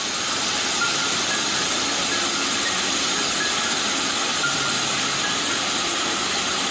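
Mountain stream rushing over small granite cascades into a pool: a loud, steady rush of water.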